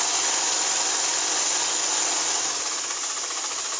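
Imperial electric sewing machine, driven by its Electro Home motor, running fast as it straight-stitches through about twelve folded layers of cotton chambray. About three seconds in it slows down and the steady stitching rhythm comes through.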